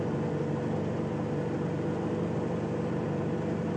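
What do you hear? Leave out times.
Bobcat T300 track loader's diesel engine running steadily at idle, heard from inside the cab, warming up just after a cold start at about 14 °F.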